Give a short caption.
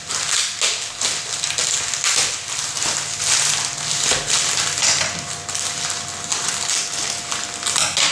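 Plastic courier bag crinkling and rustling as it is torn open by hand, with sharp crackles and snaps throughout.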